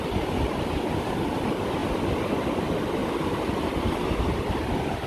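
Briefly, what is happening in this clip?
Ocean surf breaking and washing up a sand beach: a steady rush of waves.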